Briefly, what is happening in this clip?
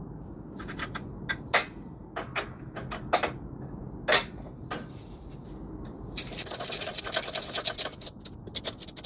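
Manual hydraulic shop press being worked to bring its ram down onto a control-arm bushing. First come scattered metal clicks and knocks.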